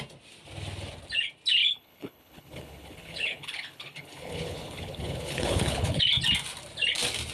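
Budgerigars fluttering and flapping their wings around a cage and onto a hand, with a few short, high chirps now and then.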